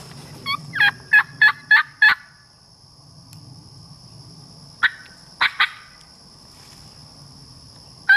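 Turkey mouth call run as a hen: a quick series of about six loud yelps, three more a few seconds later, and another series near the end.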